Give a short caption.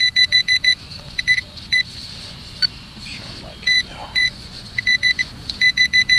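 Garrett Pro-Pointer pinpointer beeping as it is probed through the soil of a dug hole.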